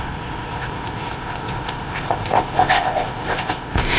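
A carving knife slicing through a roast beef tenderloin on a wooden cutting board, held by a carving fork. Faint for the first half, then a few light clicks and scrapes over a low steady hum.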